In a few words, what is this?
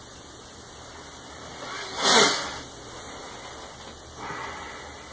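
breath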